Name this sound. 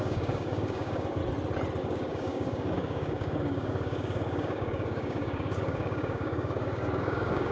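engine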